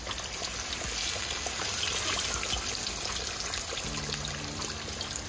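Flour-coated tilapia pieces deep-frying in hot oil in a cast-iron pot: a steady sizzle with fine crackling. A faint low hum joins about three and a half seconds in.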